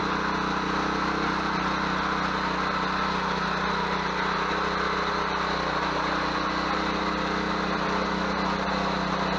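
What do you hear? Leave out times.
Ruris 731K motor hoe (rotary tiller) engine running steadily under load as its tines work the soil.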